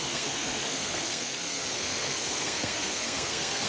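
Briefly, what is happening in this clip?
Steady rush of water flowing over rocks in a forest stream below a waterfall, an even hiss with no breaks.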